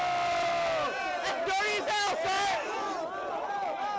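A group of men yelling and hollering: one long drawn-out yell for about the first second, then several overlapping shouts and whoops.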